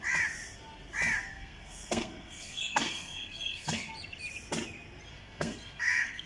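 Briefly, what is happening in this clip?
Crows cawing.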